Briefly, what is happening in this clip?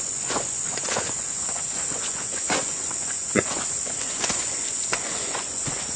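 Steady high-pitched insect chorus in summer woodland, with irregular footsteps crunching over leaf litter and twigs on the forest floor.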